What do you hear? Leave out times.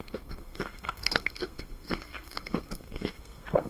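Close-miked chewing of a mouthful of soft chocolate layer cake: irregular wet mouth clicks and smacks.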